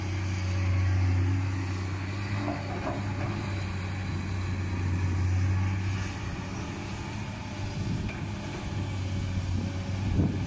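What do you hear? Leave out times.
Komatsu PC200-8 excavator's diesel engine running steadily, swelling in loudness a few times as it works under load.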